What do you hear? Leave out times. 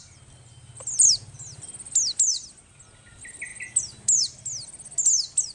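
Female white-eye (pleci) in breeding condition calling.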